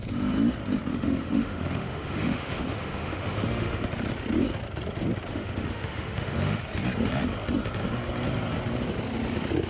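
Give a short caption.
Enduro motorcycle engine being ridden hard, its pitch rising and falling over and over with throttle and gear changes.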